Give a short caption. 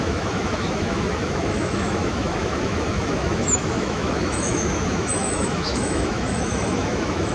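Steady outdoor background noise with about ten short, high chirps from small birds scattered through most of the stretch.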